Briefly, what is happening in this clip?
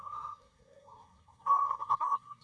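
Zebra dove (perkutut) singing: repeated phrases of quick staccato coos.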